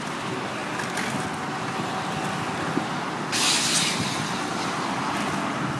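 Steady rushing noise of riding a bicycle, with wind on the microphone and tyres on the path. A brief, sharp hiss comes about three seconds in.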